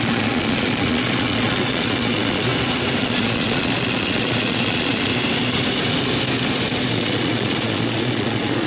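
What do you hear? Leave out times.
Underwater hydrophone recording of the MSC Grandiosa cruise ship's propellers as she moves at slow speed.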